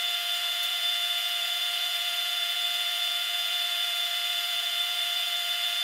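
Steady electric whine of several fixed high tones over hiss, cutting in and out abruptly: the lab's room and equipment hum sped up through a fast-forwarded stretch of video.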